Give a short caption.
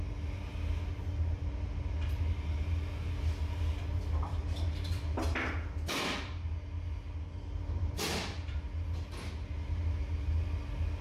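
A steady low machine hum in a woodworking shop, with about ten sharp metal clanks and knocks scattered through it as a spindle moulder is set up by hand, its fence and tooling being adjusted.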